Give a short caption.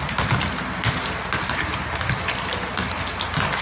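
Hands rubbing and turning cut catfish pieces in vinegar in a plastic basin to strip off the slime.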